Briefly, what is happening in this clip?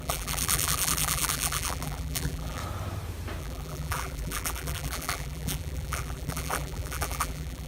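A pen drawing on paper, faint and scratchy, in a run of short strokes with brief pauses between them.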